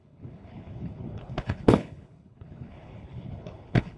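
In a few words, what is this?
fireworks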